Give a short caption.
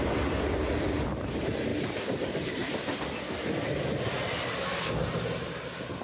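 Freight train of boxcars, flatcars and tank cars passing close at speed: a steady rumble of wheels with a rhythmic clickety-clack over the rail joints.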